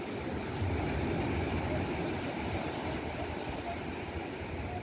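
Surf washing and breaking on a sandy beach, a steady rushing wash with a low rumble that swells and eases, and wind buffeting the microphone.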